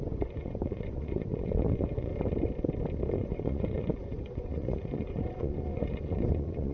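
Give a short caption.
Wind buffeting the microphone over the steady noise of a boat's outboard motor running while trolling.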